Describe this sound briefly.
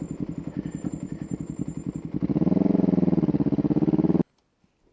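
Cruiser motorcycle engine running as the bike rolls along, a steady low pulsing.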